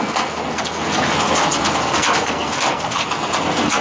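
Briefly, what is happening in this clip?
Grimme SE 260 potato harvester's picking table running loaded with potatoes: a loud, dense rattle and clatter of tubers and machinery with many sharp knocks.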